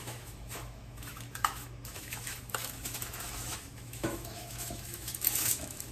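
Packing materials and small items being handled: scattered light knocks, clicks and crinkling, over a steady low hum.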